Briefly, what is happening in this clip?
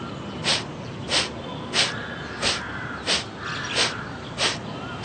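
Kapalbhati pranayama breathing.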